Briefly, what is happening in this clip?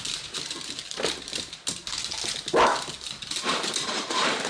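Miniature dachshund barking for its breakfast.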